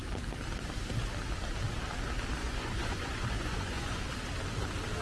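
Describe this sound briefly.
Steady rain falling, heard from under a small umbrella.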